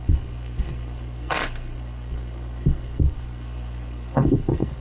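Scattered thumps and clicks of chips and dice being handled on a felt craps table: a few soft knocks, one sharp click, and a quick run of several clicks near the end.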